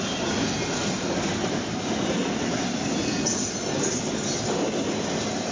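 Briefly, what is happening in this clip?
Double-stack intermodal well cars rolling past on steel rails, a steady rumble of wheels on track. High-pitched wheel squeal rises over it several times as the cars round the curve.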